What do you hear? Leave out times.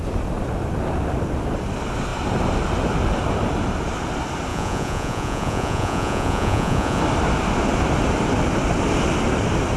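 Wind buffeting the microphone with a steady low rumble, over surf breaking and washing up the beach.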